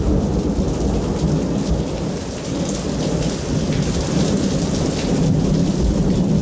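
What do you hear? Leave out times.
Thunder rumbling over steady rain.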